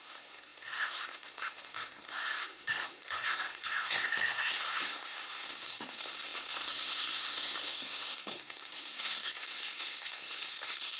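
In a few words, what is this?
frying pan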